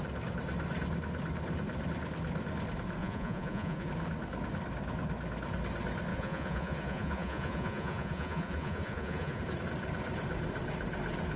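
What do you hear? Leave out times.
Diesel engines running steadily: a Kubota DC-93 combine harvester working at close range, mixed with a two-wheel walking tractor's engine. The combined drone holds even throughout, with no revving or stopping.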